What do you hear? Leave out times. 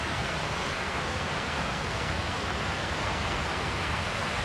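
A steady, even rushing noise of open-air ambience by a river, unbroken and without any distinct events.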